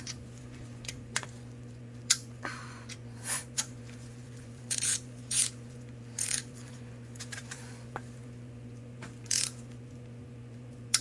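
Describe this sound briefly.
Ratchet wrench clicking in short irregular bursts while the ARP head stud nuts on a BMW M50B25TU cylinder head are run down. A steady low hum sits underneath.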